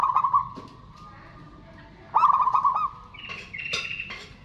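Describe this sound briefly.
Zebra dove (perkutut) cooing.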